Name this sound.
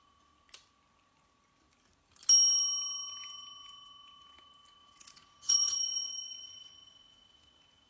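desk bell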